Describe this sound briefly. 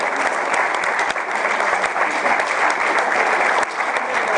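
Audience applauding steadily: many hands clapping at once in a dense, unbroken patter.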